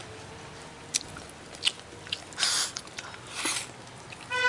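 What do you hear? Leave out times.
Close-up chewing with small clicks and crunches of eating.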